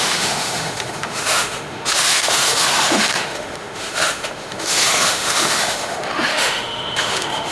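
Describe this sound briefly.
Kitchen scraps, dry onion peels and leaves rustling and crackling in irregular bursts as they are handled and dropped into a metal bucket.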